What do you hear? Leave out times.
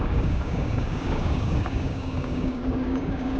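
Wind buffeting a GoPro microphone on a 2021 Giant Trance X mountain bike coasting downhill on a dirt trail, with tyres rumbling over the ground and a steady hum that comes and goes.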